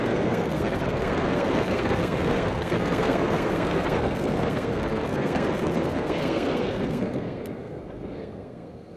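Wind noise on a helmet-mounted camera together with a snowboard scraping over packed snow during a downhill run. The noise holds steady, then fades over the last few seconds as the board slows to a stop.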